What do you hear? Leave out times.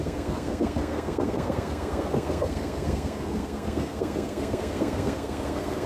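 Motor vehicle engine running steadily while driving on a road, with wind buffeting the microphone and small knocks and rattles now and then.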